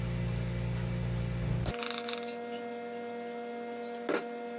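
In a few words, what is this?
electrical hum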